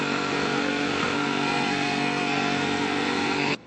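An engine running at a steady speed, which cuts off abruptly near the end. A short hiss of aerosol brake cleaner being sprayed comes right at the start.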